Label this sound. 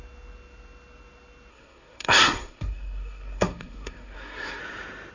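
sigh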